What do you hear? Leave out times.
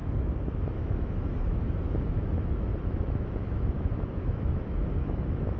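Steady wind rush on the microphone of an action camera on a moving car, mixed with road and traffic noise.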